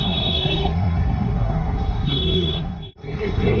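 Police car siren sounding repeated falling sweeps, about two a second, fading away over the first two seconds. Underneath is the steady rumble of road traffic, and a vehicle horn sounds briefly twice.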